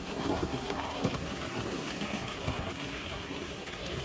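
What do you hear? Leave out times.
Coal-fired 3½-inch gauge live-steam model of a BR Britannia locomotive running along a raised track.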